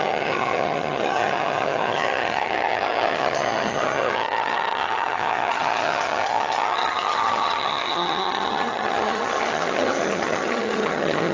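Futsal ball being kicked and bouncing on a sports-hall floor, echoing in the hall, with players' voices calling out.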